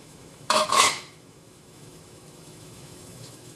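Broth bubbling at a steady boil in a stainless steel pot, with one brief loud clatter about half a second in.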